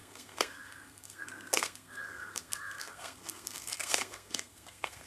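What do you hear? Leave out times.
Paper and plastic wrapping crinkling and tearing in irregular rustles and crackles as a piece of wrapped glassware is unwrapped by hand.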